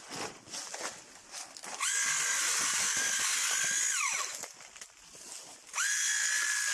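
Handheld electric coffee harvester running in two bursts, a steady motor whine that starts about one and a half seconds in, winds down with a falling pitch near halfway, and starts again abruptly about five and a half seconds in. Before the first burst there are light clicks and rustling.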